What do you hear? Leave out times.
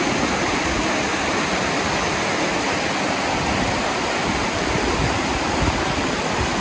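A large waterfall cascading into a pool, a steady loud rush of water.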